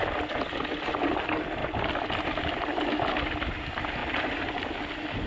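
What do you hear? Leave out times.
Mountain bike riding over a rough, stony dirt trail: tyres crunching on loose gravel and the bike clicking and rattling over the bumps, with wind noise on the microphone.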